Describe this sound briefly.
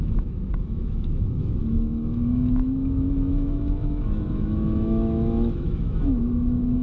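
Porsche Boxster's flat-six heard from inside the cabin under hard acceleration.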